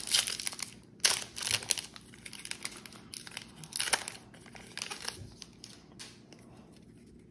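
Foil wrapper of a Yu-Gi-Oh booster pack being torn open and crinkled by hand: a run of irregular crackly rustles, loudest about a second in and again about four seconds in, thinning out near the end.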